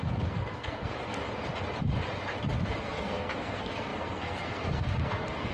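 Steady background rumble with a few soft, low knocks, the loudest two about one and a half seconds in, as coils of enamelled copper winding wire are handled on a workbench.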